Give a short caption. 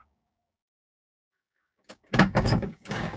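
Heavy knocks and thunks from working loose the oil pan drain plug under a 1939 Chevrolet.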